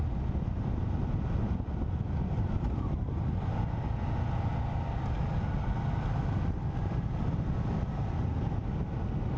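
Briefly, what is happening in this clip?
Motorcycle riding at road speed, with heavy wind rumble on the microphone over the engine's note.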